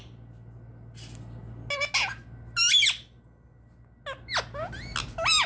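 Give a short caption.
Indian ringneck parakeet calling: a series of short, high, squeaky notes, each bending up and down in pitch, mostly coming in pairs with gaps between them.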